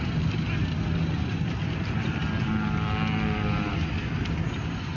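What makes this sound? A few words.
town ambience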